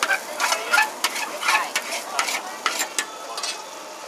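Metal turner clanking and scraping against a large iron wok as flat rice noodles are stir-fried over a sizzle, a quick run of sharp strokes that thins out and gets quieter toward the end.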